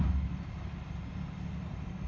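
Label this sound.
ferry engine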